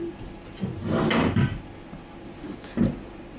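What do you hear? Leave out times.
Knocks and clunks as the rubber print belt of a CR30 belt 3D printer is worked off its metal frame and the frame bumps the benchtop: about five separate knocks.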